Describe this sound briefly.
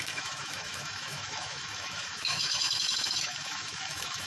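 Tomato stew sizzling in a frying pan, with a wooden spoon knocking and scraping against the pan now and then as it is stirred.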